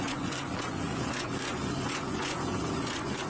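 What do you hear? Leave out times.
Heavy truck's diesel engine revved hard at full throttle, with sharp crackles over a loud rumble from the exhaust.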